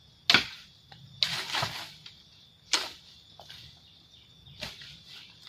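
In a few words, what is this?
footsteps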